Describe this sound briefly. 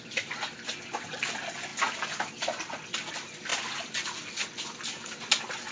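Children's feet splashing through a shallow rain puddle in wet grass.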